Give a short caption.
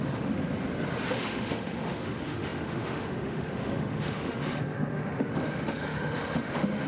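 Freight train passing, its wheels clattering over the rails.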